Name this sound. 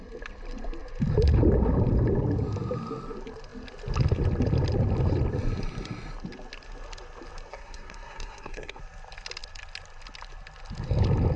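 scuba bubbles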